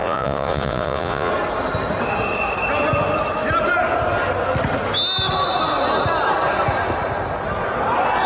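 Volleyball rally in a large, echoing hall: the ball thuds off players' arms and hands, players call out, and sneakers squeak on the court. The loudest squeak comes about five and a half seconds in.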